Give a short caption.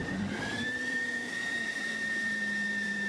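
Sapphire 870 truck-mounted carpet cleaning unit starting up.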